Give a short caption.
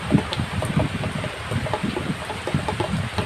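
Cow being milked by hand: streams of milk squirting into a plastic bucket, a steady hissing patter.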